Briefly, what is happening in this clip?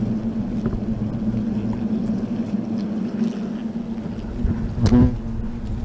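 European hornets swarming out of their nest in a tree hollow, buzzing close to the microphone in a steady drone: the colony stirred up by the nest treatment.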